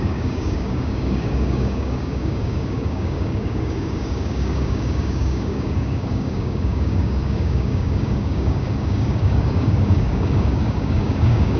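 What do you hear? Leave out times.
Autorack freight cars rolling past: a steady rumble of steel wheels on the rails.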